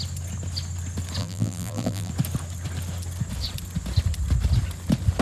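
Horse's hooves thudding on a sand arena at a canter, growing louder from about three and a half seconds in as the horse passes close.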